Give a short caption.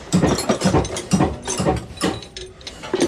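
Hand ratchet clicking in quick runs, with metal tools clinking, as it turns bolts on the rocker-arm assembly of a 4BC2 diesel engine's cylinder head.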